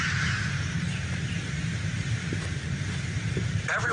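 A steam hiss that fades away over the first two seconds, with a low steady hum underneath.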